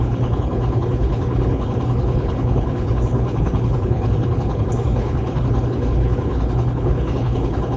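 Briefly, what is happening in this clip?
Hunter Caicos 52-inch five-blade ceiling fan running steadily, a low even hum with the soft rush of the spinning blades.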